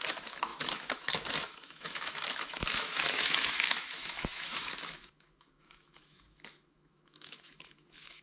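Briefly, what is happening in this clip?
Paper bag and clear plastic cake wrap crinkling loudly as a slice of cake is pulled out and unwrapped.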